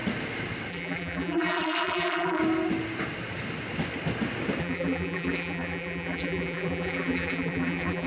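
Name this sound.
train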